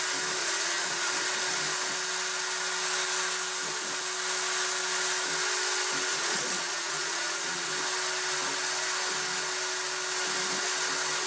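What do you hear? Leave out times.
CNC engraving machine at work: the spindle runs at a steady whine while a fine engraving bit cuts lettering into a glossy black sheet.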